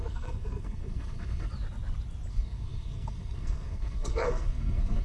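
Siberian husky panting close to a camera mounted on its back, over a steady low rumble, with a brief sharp burst of noise about four and a half seconds in.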